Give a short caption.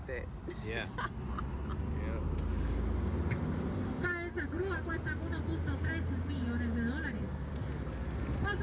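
A tour vehicle's engine running with a low rumble, under wind buffeting the microphone, with indistinct voices of people around.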